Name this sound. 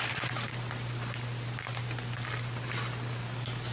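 plastic bag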